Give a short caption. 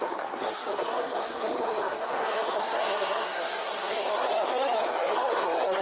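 Ocean surf washing up and draining back on a sandy beach.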